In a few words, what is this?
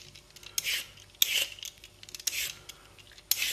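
vegetable peeler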